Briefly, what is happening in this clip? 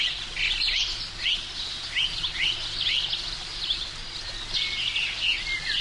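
Several birds chirping and calling at once, many quick high notes overlapping without a break.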